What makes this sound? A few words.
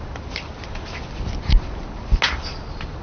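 footsteps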